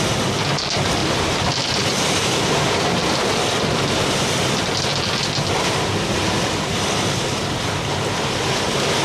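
Steady rush of wind and breaking sea water around a sailing catamaran under way in rough seas, with wind noise on the microphone. A few louder hissing surges of water come about one, two and five seconds in.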